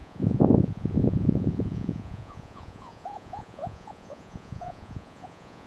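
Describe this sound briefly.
Border Collie puppies whimpering and squeaking in play.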